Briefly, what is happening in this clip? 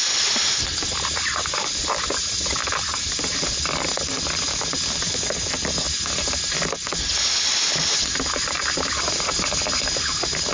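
Heat gun blowing, an airy hiss in three spells.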